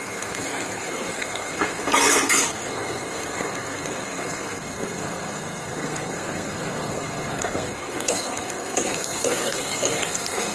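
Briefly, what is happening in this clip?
Sliced onions and green chillies frying in hot oil in a steel karai.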